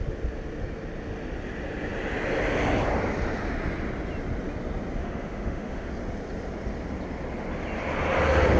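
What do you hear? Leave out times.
Wind on the microphone over the wash of surf on a rocky shore, with vehicles passing on the coastal road several times, each swelling up and fading away.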